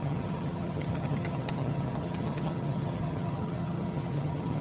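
Keystrokes on a computer keyboard as a password is typed: irregular light clicks, some in quick runs, over a steady background hum.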